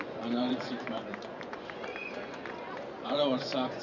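People's voices talking against outdoor street background noise, louder for a moment about three seconds in.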